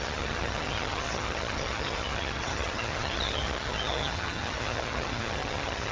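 Woodland stream ambience: water running steadily, with a few faint, short bird chirps in the first few seconds.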